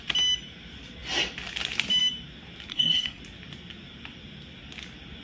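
Touchscreen of an AMPRO AdBlue pump testing machine giving three short, high beeps as its on-screen buttons are pressed, with a few soft taps in between.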